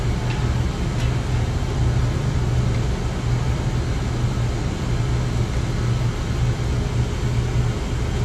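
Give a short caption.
Steady low machinery hum from equipment running in a steam boiler room, with a few sharp clicks.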